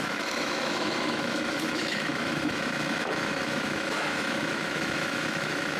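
A power tool running steadily, a continuous whir with a fine rapid mechanical rattle.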